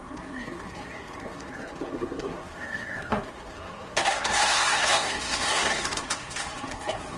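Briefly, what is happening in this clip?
Racing pigeons cooing in low, repeated calls.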